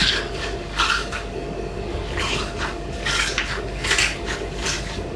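Hands squeezing sliced raw onion to press out its juice: a series of short, wet, crunching squishes, about eight of them at uneven intervals.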